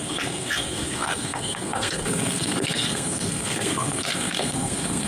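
Steady high-pitched drone of insects in rural greenery, with scattered light clicks and rustles over it.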